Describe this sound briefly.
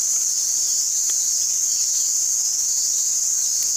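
Steady high-pitched insect chorus in woodland.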